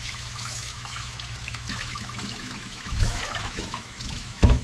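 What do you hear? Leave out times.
Kitchen tap running into a stainless steel sink while a pot is scrubbed and meat is rinsed under the stream in a hammered aluminium pot, with occasional knocks of the pot.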